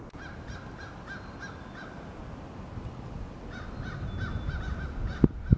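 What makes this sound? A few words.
wind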